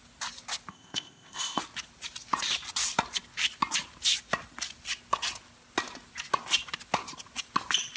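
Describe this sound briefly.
Tennis balls volleyed back and forth at the net.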